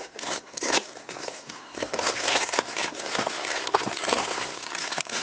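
Cardboard toy box being opened by hand: rustling, crinkling and scraping of the flaps and packing, with small knocks as the box is handled, busier from about two seconds in.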